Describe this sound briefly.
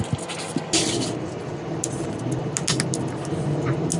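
Scattered sharp clicks and light taps of small repair tools and phone parts being handled, about a dozen.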